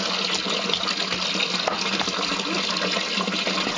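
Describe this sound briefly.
Water running steadily, a continuous rushing sound, with a few short high chirps over it.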